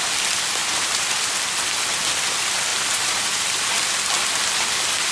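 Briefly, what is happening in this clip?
Steady rain falling, an even hiss dotted with small, sharp drop ticks.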